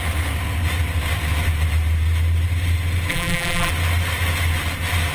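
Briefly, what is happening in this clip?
A MINI being driven at road speed: a steady drone of its engine running, mixed with wind and road noise at a car-mounted camera, with no sharp revving or gear-change bursts.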